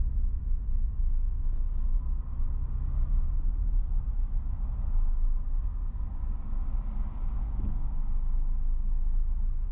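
Car cabin noise while driving slowly: a steady low rumble of engine and tyres, heard from inside the car.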